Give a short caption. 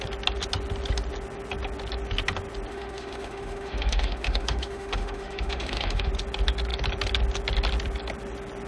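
Computer keyboard typing in short runs of quick key clicks with brief pauses between them. A steady low hum sits underneath.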